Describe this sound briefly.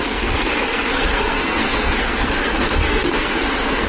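Plastic clicks and taps from the side cover of an HP MFP 1136 printer being worked into its lock catches.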